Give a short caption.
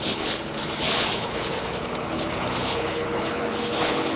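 Alexander Dennis Enviro400 double-decker bus driving, heard inside the passenger cabin: a steady diesel engine drone whose pitch shifts a little.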